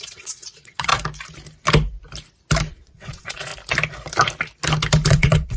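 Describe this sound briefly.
Clear red slime squeezed, pressed and stretched by hands, giving a dense, irregular run of wet, sticky clicks, pops and squelches, with a couple of brief pauses.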